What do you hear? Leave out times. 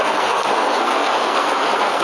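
Heavy hailstorm: a dense, steady din of large hailstones pelting down, with countless hard ticks of individual stones mixed into the rush of rain.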